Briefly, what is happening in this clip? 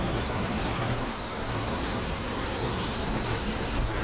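Steady high-pitched drone of an insect chorus.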